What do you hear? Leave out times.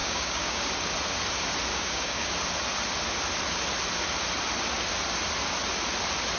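Steady, even hiss of falling water: a small garden waterfall splashing over rocks, with rain falling.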